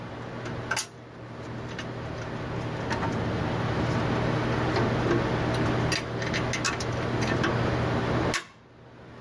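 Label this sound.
wheel guard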